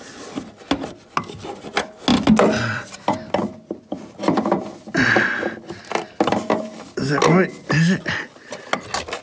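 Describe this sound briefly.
Snowmobile starter motor being worked by hand into its mounting bore in the aluminium engine casing: irregular metal clicks, knocks and rubbing as it is lined up, with some low voice sounds from the mechanic.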